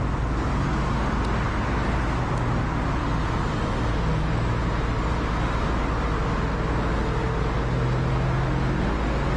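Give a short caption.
Heavy rotator wrecker's diesel engine running steadily close by, its low drone wavering slightly in pitch, over a constant rush of road noise.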